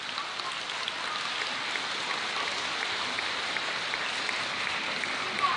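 Audience applauding steadily at the end of a piece, with single sharp claps standing out in the second half.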